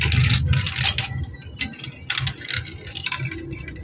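Small balls clicking and clattering as they roll down a plastic block-built marble run and swirl through its funnels, in irregular bursts of rattling.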